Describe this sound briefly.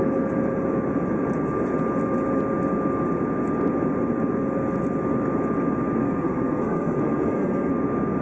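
Steady cabin roar of an Airbus A320 in flight, engine and airflow noise heard from a window seat over the wing. A steady high whine runs through it.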